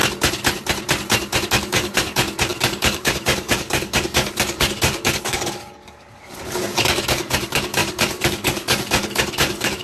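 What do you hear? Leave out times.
Motor-driven power hammer pounding a red-hot steel adze (bashula) head in a rapid, steady rhythm.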